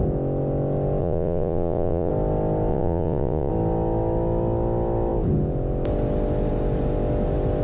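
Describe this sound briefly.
BMW M3 Touring's twin-turbo inline-six, with an AC Schnitzer performance upgrade, launching from a standstill and accelerating hard through the gears. The engine note climbs steadily in each gear and drops at each of four upshifts, heard mostly from inside the cabin.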